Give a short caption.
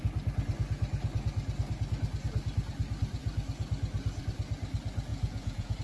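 Three-wheeled tractor's JAP engine running under way, with a rapid, even beat of firing strokes.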